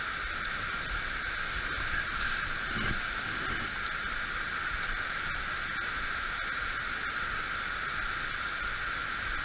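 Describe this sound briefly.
Steady evening insect chorus: an unbroken high-pitched drone over a faint low rumble.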